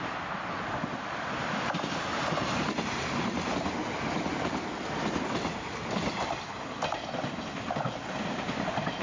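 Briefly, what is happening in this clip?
JR West 381 series four-car tilting limited express train passing at speed.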